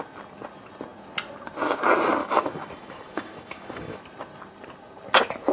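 A person eating seafood close to the microphone: wet sucking and slurping at the shellfish, with smaller chewing and lip clicks in between. Two loud slurps come near the end.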